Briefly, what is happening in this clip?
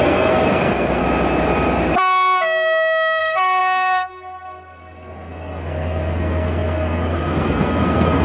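SNCF train horns sounding two-tone blasts over a diesel engine and rail running noise.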